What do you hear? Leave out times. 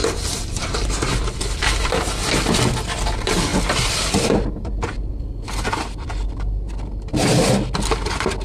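Cardboard and paperboard packaging being opened and handled.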